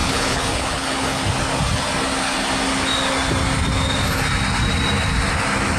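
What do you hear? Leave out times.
Brushless electric hub motor of an 18 inch 48V/52V 1000W rear wheel spinning with no load, a steady drone with a faint low hum that holds without change.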